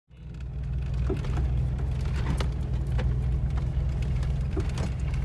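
Silent for the first half-second, then a Jeep's engine running steadily at low speed off-road, with scattered knocks and rattles as it rolls over rough grassy ground.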